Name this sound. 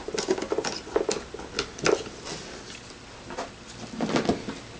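screwdriver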